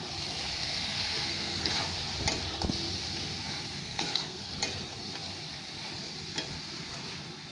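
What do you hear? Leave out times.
Thick curry sizzling in a metal kadai as its last water cooks off.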